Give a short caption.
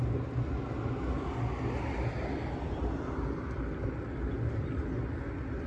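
Steady low rumble of a vehicle moving along rough asphalt, with road noise and a low hum.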